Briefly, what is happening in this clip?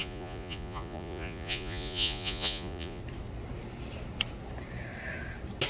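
Stick of butter in its paper wrapper rubbed over parchment paper lining a metal loaf pan: scattered soft rustles and scrapes with light knocks and clicks, over a faint low steady hum.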